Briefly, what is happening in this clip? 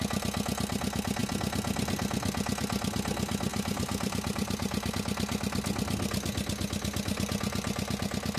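Pasquali 991 tractor's diesel engine running steadily, a rapid even firing beat with a low hum.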